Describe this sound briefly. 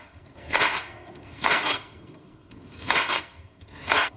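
Chef's knife cutting shiitake mushrooms and a carrot on a cutting board.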